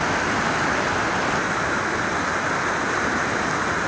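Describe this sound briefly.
Rushing water of a rocky creek running over boulders and small rapids: a steady hiss that jumps abruptly in level several times.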